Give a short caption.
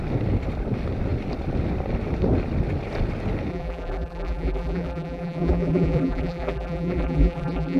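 Wind buffeting the microphone of a camera riding along on a moving bicycle.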